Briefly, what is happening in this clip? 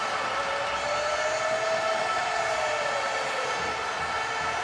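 A loud, steady drone of several held tones.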